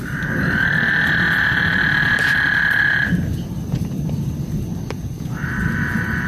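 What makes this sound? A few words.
frog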